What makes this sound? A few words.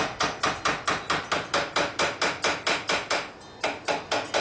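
hammer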